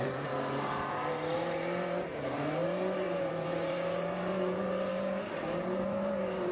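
Motorcycle engine in a home-built dune buggy, revving hard under load as the buggy accelerates across a dirt yard. The engine note dips and climbs back up three times: just after the start, about two and a half seconds in, and about five and a half seconds in.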